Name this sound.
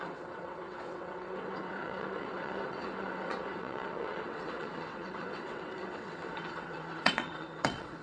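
hammer on anvil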